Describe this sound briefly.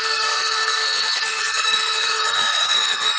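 Handheld Mastercraft electric power tool working a glued-up wooden block, its motor running with a steady high whine.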